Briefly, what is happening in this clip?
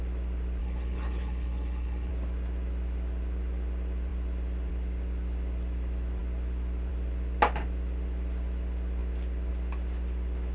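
Steady low electrical hum, with a few small clicks and taps from hands working at the craft table.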